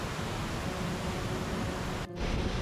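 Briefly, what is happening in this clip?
High waterfall: a loud, steady rush of falling water.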